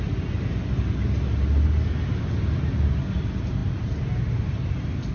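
Low, fluctuating outdoor rumble that swells about one and a half seconds in, with a few faint clicks near the end.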